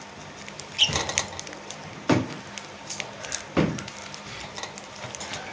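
Budgerigars eating seed from a steel bowl in a wire cage: light pecking ticks as they crack seed, and three louder knocks on the bowl about a second and a half apart.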